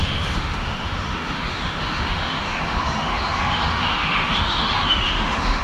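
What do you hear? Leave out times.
Birdsong: several small birds singing and chirping at once, faint, over a low rumble.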